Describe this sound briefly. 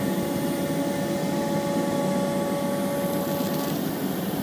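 CNC router's HSD spindle cutting a black HDPE plastic sheet with an end mill.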